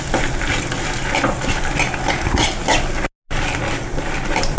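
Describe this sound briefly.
Metal spatula scraping and clinking against a metal kadai while stirring dried red chillies and whole spices roasting in a little coconut oil, with a light sizzle underneath.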